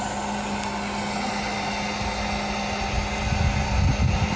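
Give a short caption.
A steady machine hum with one constant low tone.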